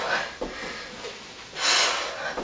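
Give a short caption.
A woman breathing hard through alternating toe-touch crunches.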